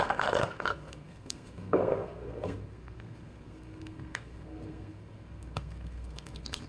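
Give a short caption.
A small cardboard gift box being handled and opened: the lid scraping and the box rustling in several short bursts.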